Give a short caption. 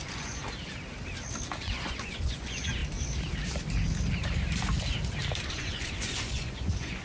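Elephants feeding on an acacia tree: scattered sharp cracks and rustles of branches being pulled and broken.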